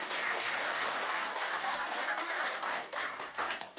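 Audience applauding: dense clapping that starts just before and thins out near the end.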